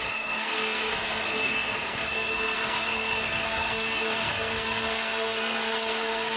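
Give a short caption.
Electric orbital sander sanding the epoxy-filled fibreglass rudder.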